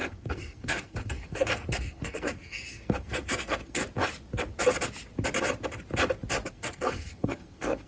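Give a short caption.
Handwriting on paper.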